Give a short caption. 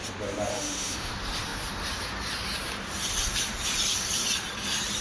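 Hand float rubbing and scraping over fresh cement plaster in irregular strokes.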